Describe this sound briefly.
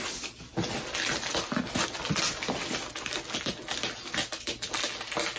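Packaging being handled and opened by hand: irregular crinkling and rustling with many small sharp crackles.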